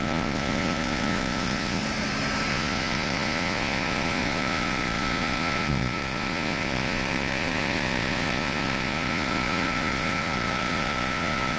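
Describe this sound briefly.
A circular-saw log-cutting machine running steadily, its motor and saw giving a constant high whine.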